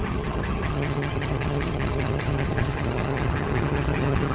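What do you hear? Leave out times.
Diesel locomotive engines running with a steady low rumble and a constant hum as two coupled locomotives move slowly along the track.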